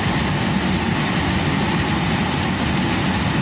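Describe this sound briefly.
Steady, unbroken drone of engines running on an airport apron beside a wide-body airliner, with a thin high whine held over it.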